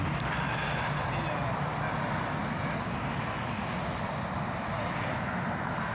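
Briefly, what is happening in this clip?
Steady road traffic noise.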